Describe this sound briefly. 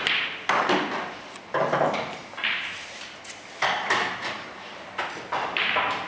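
Pool balls on a blackball table.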